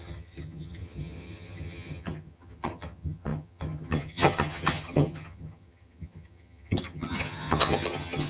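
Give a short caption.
Silver curb chain of heavy-gauge wire clinking and grating as it is twisted by hand in a bench vise with locking pliers. The sound is irregular metal clicks and rattles, with longer scraping stretches at a few points.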